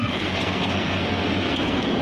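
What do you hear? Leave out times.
A freight train's cars rolling past on the rails, a steady dense noise of wheels on track with scattered sharp clicks.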